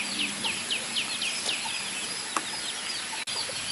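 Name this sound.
chick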